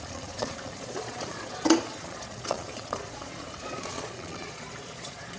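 Onion gravy bubbling in a pot, with a few sharp knocks and plops as raw mutton kofta meatballs are put into it, the loudest about one and a half seconds in.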